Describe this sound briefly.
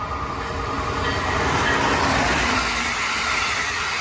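Brightline passenger train passing at speed.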